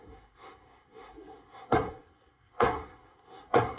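Chopping on wood: three heavy, sharp strikes about a second apart, from about two seconds in, with lighter knocks between them.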